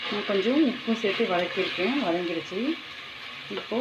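Chopped onion and tomato sizzling in oil in an aluminium pressure cooker as they are stirred with a wooden spatula. Over it, a person's voice rising and falling in pitch is loudest for most of the first three seconds.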